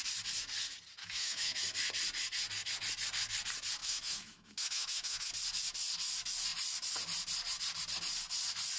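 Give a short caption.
Hand-sanding a round wooden axe handle clamped in a vise.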